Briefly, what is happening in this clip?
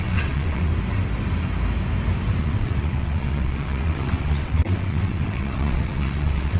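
Ferrosur freight train cars rolling past on the rails, a steady low rumble that runs on without pause.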